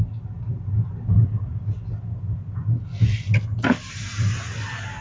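Car cabin road noise while driving slowly on a rough unpaved road: a steady low rumble from the tyres and engine. About four seconds in a rushing hiss with a faint falling whine comes in, as the electric side window winds down and outside air rushes in.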